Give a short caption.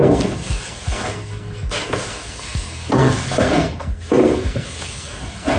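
Mop pushed across a wood-look floor.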